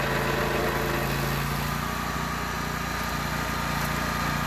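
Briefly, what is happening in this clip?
Engine of a Rayco RG 1625 stump grinder running steadily, its note shifting a few times as the cutter wheel takes changing load at the stump.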